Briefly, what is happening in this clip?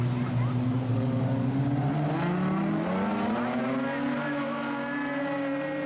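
Two modified production speedway sedans racing side by side on a dirt oval.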